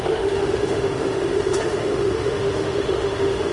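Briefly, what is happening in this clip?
Steady mechanical hum of room background noise.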